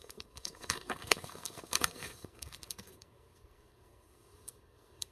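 Crinkling and rustling as the UV polar chenille for a fly is handled, a dense run of small clicks lasting about three seconds, then two faint ticks near the end.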